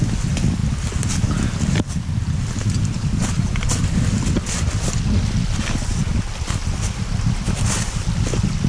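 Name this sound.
wind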